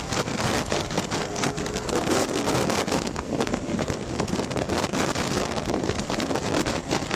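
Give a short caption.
Scooter engine running at road speed under heavy wind noise on the microphone. Its pitch rises and falls with the throttle.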